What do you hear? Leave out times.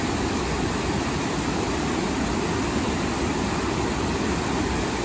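Whitewater rapids of the Menominee River rushing steadily over rocks and ledges at a flow of about 1800 cfs: a loud, continuous wash of water noise.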